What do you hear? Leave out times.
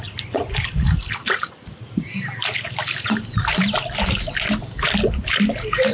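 River water splashing in irregular bursts as a fish caught on a bottle-float hook line thrashes at the surface, jerking the plastic bottle about.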